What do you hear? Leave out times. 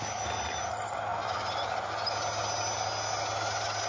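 Small electric motors and gear transmissions of RC rock crawlers whining as they crawl up a rock, the whine wavering in pitch as the throttle changes.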